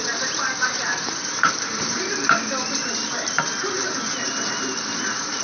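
Diced apples in bubbling brown sugar and butter sizzling in a frying pan as a plastic spoon stirs them, with a few sharp knocks of the spoon against the pan, the loudest about one and a half and two and a half seconds in.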